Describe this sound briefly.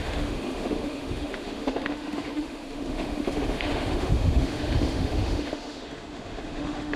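Mountain bike ridden along dirt singletrack: tyres rolling over packed dirt, the bike rattling and knocking over bumps, and wind rumbling on the microphone, with a steady hum throughout.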